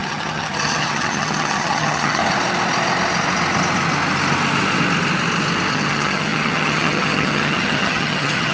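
A truck engine idling steadily.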